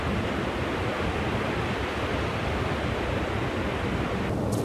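Ocean surf breaking on a beach: a steady rush of noise, its higher hiss dropping away abruptly near the end.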